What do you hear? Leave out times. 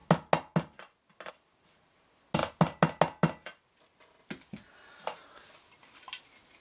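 A pin being tapped through a thin aluminium tin lid with the head of a wooden-handled tool, punching holes.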